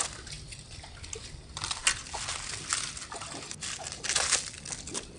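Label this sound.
aluminium foil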